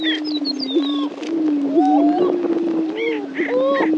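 Greater prairie-chickens booming on a lek: a continuous low, hollow hooting drone from several males, with rising whooping calls over it. Thin, high, falling whistles come in several times.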